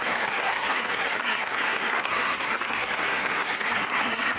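Theatre audience applauding, many hands clapping at a steady level.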